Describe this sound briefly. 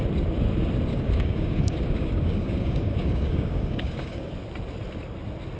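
Wind buffeting a moving mountain bike rider's camera microphone, mixed with the rumble and rattle of riding a bumpy dirt singletrack, with scattered small knocks.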